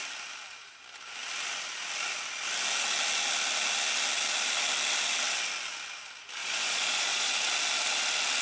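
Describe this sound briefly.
One-third horsepower corded electric jigsaw running off a 300 W pure sine wave inverter. A short burst, a brief stop.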